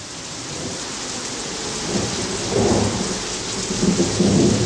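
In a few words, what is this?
thunderstorm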